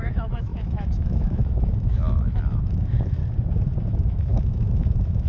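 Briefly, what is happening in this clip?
Wind buffeting the microphone of a camera hanging under a parasail high above the sea: a loud, steady low rumble.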